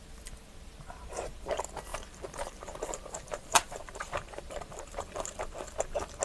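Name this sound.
chewing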